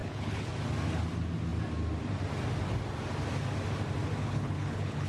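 Motorboat running fast over open sea: water rushing and spraying off the hull over a steady low engine drone, with heavy wind buffeting the microphone.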